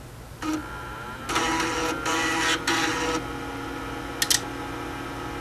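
Agilent mixed-signal oscilloscope being switched on: a click at its power button, then it starts up with a steady hum and tone, louder mechanical noise for a couple of seconds, and a quick double click about four and a half seconds in.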